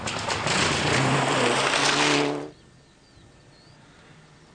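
Rally car racing past on a gravel stage, its engine at high revs with gravel spraying, loud for about three seconds. It then cuts off abruptly, leaving only quiet outdoor background.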